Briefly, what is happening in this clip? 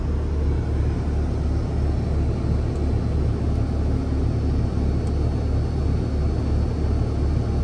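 John Deere 4440 tractor's six-cylinder turbo diesel running steadily, heard from inside the cab.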